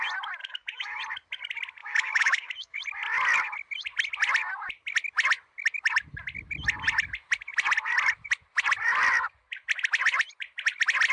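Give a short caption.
Female common quail calling: a continuous, rapid stream of raspy chattering calls, the 'kirak' call.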